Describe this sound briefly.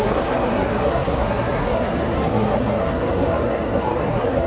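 Steady outdoor ambient noise: a constant rushing din with no distinct events.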